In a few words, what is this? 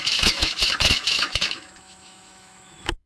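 sewer camera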